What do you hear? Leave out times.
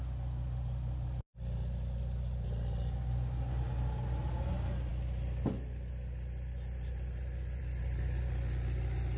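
Diesel engine of heavy earthmoving machinery running steadily, with occasional metallic clanks.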